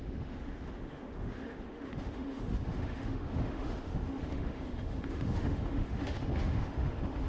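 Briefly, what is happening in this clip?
A mountain bike rolling along dirt singletrack, with wind rumbling on the microphone and a steady hum over the tyre noise.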